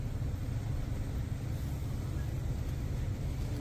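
Fourteen-wheel Tata diesel truck running at speed, its engine and road noise making a steady low rumble with no change through the moment.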